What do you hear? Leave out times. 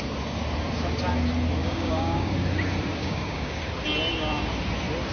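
City street traffic.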